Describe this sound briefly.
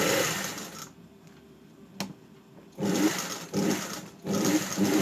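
Industrial sewing machine stitching through a denim jeans hem in three short runs.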